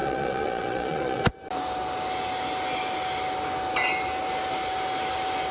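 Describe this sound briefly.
Steady machine noise in a welding shop: an even rushing sound with a steady mid-pitched hum.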